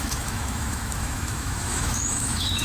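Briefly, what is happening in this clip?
Small fatwood campfire burning, with faint scattered crackles and pops over a low rumble.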